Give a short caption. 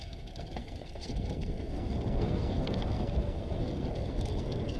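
Mountain bike riding down a loose, rocky trail: tyres rolling and crunching over gravel and stones.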